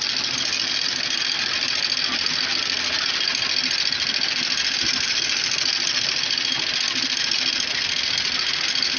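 A John Deere 790's small three-cylinder diesel engine running steadily, mixed with the rapid back-and-forth of a PTO-driven sickle bar mower's knife cutting grass.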